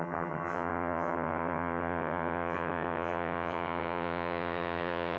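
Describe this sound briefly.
A formation of jet fighters flying over.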